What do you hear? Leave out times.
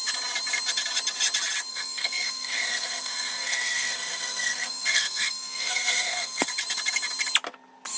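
A power tool running on sheet metal in several stretches that start and stop abruptly.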